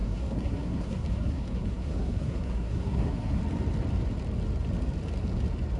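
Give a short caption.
A vehicle being driven, its engine and road noise running steady and even.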